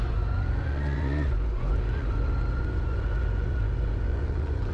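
Kawasaki GTR1400's inline-four engine accelerating at low speed. Its pitch rises for about a second and a half, drops at an upshift, then holds steady.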